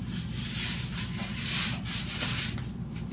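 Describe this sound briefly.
Rustling and rubbing as a lace wig's hair and lace are handled, in a string of soft scratchy swipes over a low steady hum.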